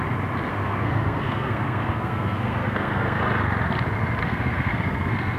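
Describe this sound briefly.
Car and motorcycle engines running in slow, crowded traffic, a steady low hum.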